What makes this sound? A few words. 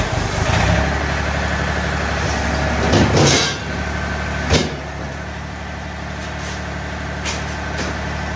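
tractor engine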